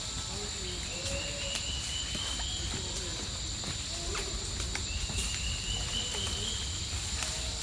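Tropical rainforest insect chorus: a steady high buzzing drone of many insects, with a drawn-out rising buzz twice, once about half a second in and again from about four and a half seconds in.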